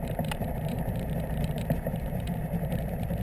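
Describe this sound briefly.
Microlight trike's pusher engine and propeller running steadily at low power while taxiing.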